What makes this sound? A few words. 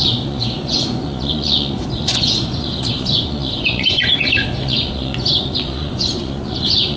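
bird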